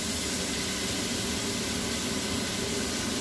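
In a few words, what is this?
frying food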